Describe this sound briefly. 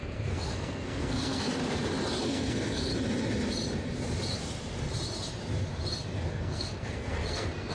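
Double-stack container well cars of a freight train rolling past.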